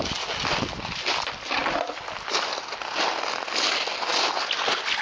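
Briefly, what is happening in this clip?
A dog splashing as it wades through a shallow, pebbly creek, over the trickle of running water.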